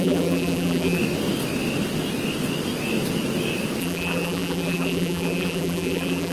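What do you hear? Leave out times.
Distant thunder rolling.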